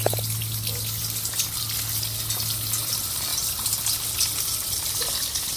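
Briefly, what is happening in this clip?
Water running down a copper rain chain of lotus-shaped cups, spilling and splashing from cup to cup with a steady hiss.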